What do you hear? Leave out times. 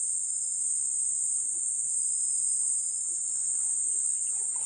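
Forest insects droning steadily at a high pitch.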